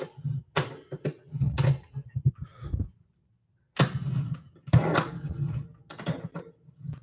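Handling noise from a microphone on a boom arm being repositioned by hand: irregular knocks, clicks and rubs picked up through the mic itself, with heavy low thumps. About three seconds in, the sound cuts out completely for nearly a second. The mic will not stay where it is set.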